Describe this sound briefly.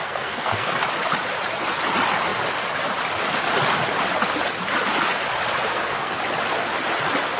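Sea waves washing against a breakwater.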